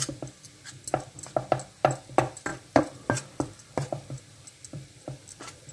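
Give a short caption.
A metal spoon scraping and clinking against a metal plate while mixing ghee into dry wheat flour: a run of irregular light clicks and scrapes.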